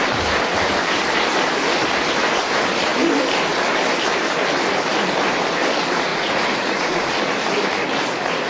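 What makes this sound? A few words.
applause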